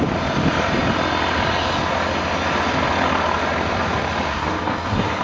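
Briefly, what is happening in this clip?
Light propeller aircraft engine running at a steady drone.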